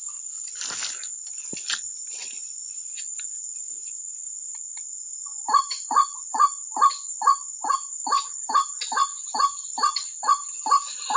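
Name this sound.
waterhen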